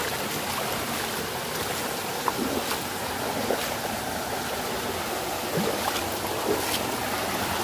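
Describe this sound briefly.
Shallow rocky mountain stream rushing and splashing over stones in a steady wash of water.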